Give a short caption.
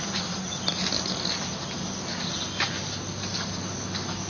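Steady low hum under a faint hiss.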